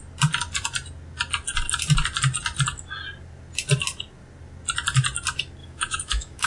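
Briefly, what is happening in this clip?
Computer keyboard typing, keystrokes coming in quick runs with short pauses between them.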